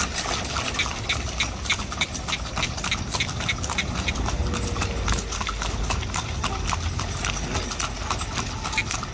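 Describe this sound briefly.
Carriage horse's hooves clip-clopping steadily on a paved road as it pulls a horse-drawn carriage.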